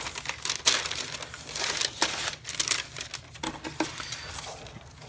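White tissue wrapping paper in a shoebox crinkling and rustling as hands handle it, with irregular crackles and rustles.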